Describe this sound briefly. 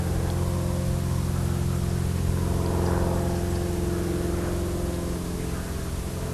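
An engine running steadily, heard as a low, even hum that holds one pitch throughout.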